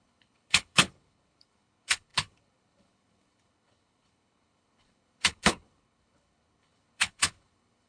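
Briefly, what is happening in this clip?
Sharp metal-on-metal knocks, some two dozen at irregular intervals and often in quick pairs, as a screwdriver is driven against the rusted steel outer casing of a small transformer to knock the casing off.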